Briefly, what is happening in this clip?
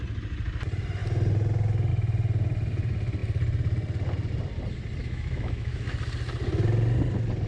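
Motorcycle engine running while the bike is ridden along a rough dirt track.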